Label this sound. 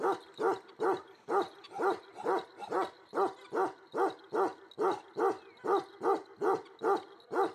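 dog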